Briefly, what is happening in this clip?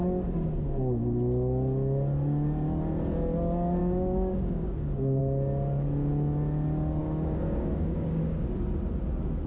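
Renault Clio 182's naturally aspirated 2.0-litre four-cylinder, heard from inside the cabin, accelerating hard through the gears.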